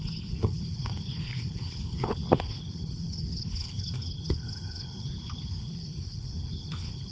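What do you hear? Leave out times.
Insects chirping steadily in a pulsing, high-pitched chorus.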